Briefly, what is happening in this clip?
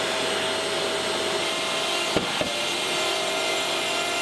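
Handheld CNC router (Shaper Origin) milling a rectangular opening in a board.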